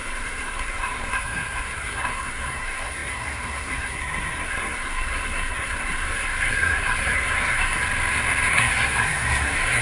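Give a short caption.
Motorcycle riding downhill, its engine running steadily under wind rushing over the bike-mounted microphone.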